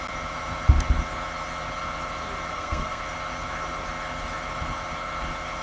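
Steady background hum and hiss with a few faint steady tones, the room and electrical noise of a recording microphone, broken by two low thumps about a second in.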